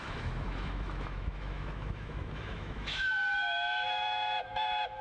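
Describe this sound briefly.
Steam locomotive 60163 Tornado standing with steam hissing steadily.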